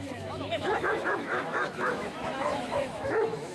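Dog barking in a quick run of short, high yips, about six a second, starting about half a second in, with one louder bark near the end.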